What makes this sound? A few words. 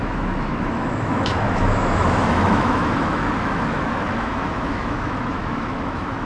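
traffic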